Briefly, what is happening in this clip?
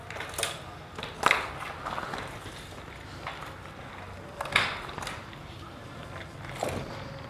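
Footsteps scuffing and crunching over a gritty, rubble-strewn floor, with sharp scrapes and knocks at irregular intervals.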